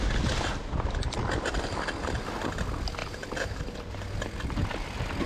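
Mountain bike riding over a rough, stony trail: a dense, uneven run of clicks and knocks from the tyres and rattling bike over a low rumble.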